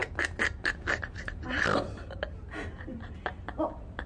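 A woman's breathless laughter, in quick wheezing gasps about five a second, with a louder burst about one and a half seconds in and another near the end.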